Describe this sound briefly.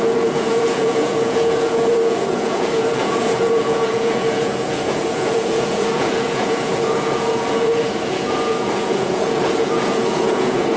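Hankyu electric trains running through the station: a steady motor whine over wheel and rail rumble.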